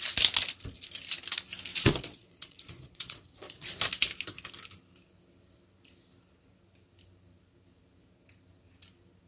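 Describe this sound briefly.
Steel handcuffs clinking and rattling against each other as cuffs are worked off a wrist stacked with them, in irregular bursts of metallic clicks.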